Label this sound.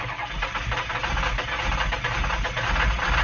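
engine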